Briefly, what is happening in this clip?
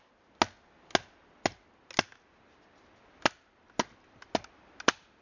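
Fixed-blade Fallkniven A1 survival knife chopping into a dry, dead wooden pole.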